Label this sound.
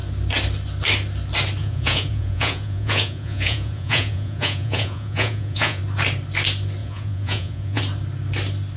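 strokes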